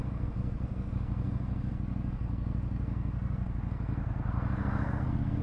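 Indian FTR 1200's V-twin engine running steadily at low road speed. Near the end its pitch starts to rise as the motorcycle accelerates out of a turn.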